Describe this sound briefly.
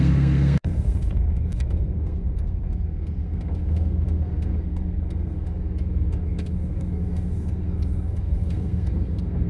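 Cab-interior sound of a Dodge Ram 3500's turbo Cummins diesel on the move: a steady low engine and road rumble.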